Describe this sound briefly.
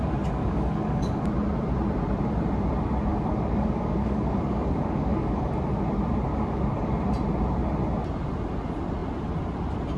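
Steady cabin noise of a Boeing 777-300ER airliner in flight: a constant low rush of engines and airflow, with a few faint clicks.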